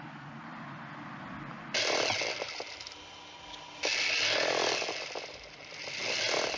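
A motor-driven tool or machine over a low steady hum, running in three bursts that each start suddenly and then fade: two sharp starts a couple of seconds apart and a softer third one near the end.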